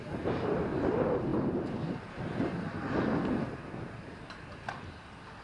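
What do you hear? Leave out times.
Wind buffeting the camera's microphone, a rumbling noise that swells and fades in gusts.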